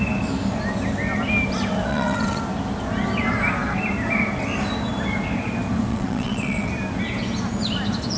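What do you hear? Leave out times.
Several songbirds chirping and twittering over a steady low hum.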